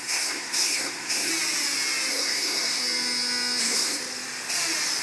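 Angle grinder running, its disc grinding on steel in spells: a harsh hiss over the motor's whine that breaks off briefly a few times, once for about half a second near three and a half seconds in.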